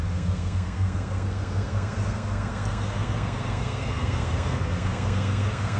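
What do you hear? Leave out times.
Heavy construction machinery's diesel engine running steadily with a low hum.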